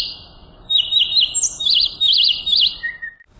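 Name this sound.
paintbrush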